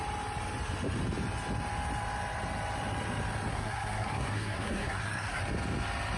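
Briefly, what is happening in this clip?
Wind buffeting the microphone in repeated gusts over a steady low rumble.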